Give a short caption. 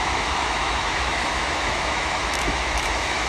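Antonov An-225 Mriya's six D-18T turbofan engines at taxi power as the aircraft rolls slowly along the runway: a steady jet rumble with a high whine that slowly fades.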